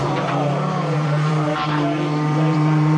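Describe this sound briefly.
Small combat robots' electric motors whining at a steady pitch, cutting out and picking up again several times, with sharp knocks as the plastic robots hit each other and the arena walls.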